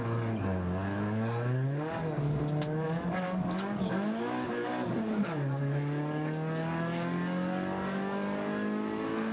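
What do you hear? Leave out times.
Rally car engine heard from inside the cockpit, launching from a standing start and accelerating hard.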